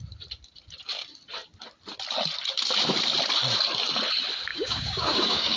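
Cold plunge into an icy concrete-ring tub: about two seconds in, water splashes as a man drops in, then keeps sloshing and splashing around him while he gasps and yells from the cold.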